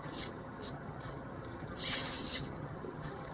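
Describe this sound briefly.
RC helicopter servo's plastic gear train and case being worked in the hands. There are a few short, high-pitched scratchy whirs.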